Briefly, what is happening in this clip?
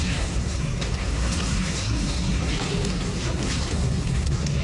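Light crackling and hissing of a wood fire under an iron tawa with a paratha cooking on it, scattered small pops over a steady hiss and low rumble.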